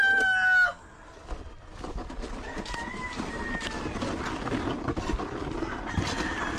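A rooster crows loudly, the call ending on a falling note about half a second in; a second, fainter crow follows around two and a half to three and a half seconds in, over a background of scraping and small knocks.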